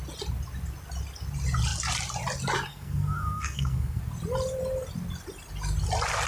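Flooded river water rushing, with a steady low rumble underneath and several short bursts of hissing noise, the loudest near the end.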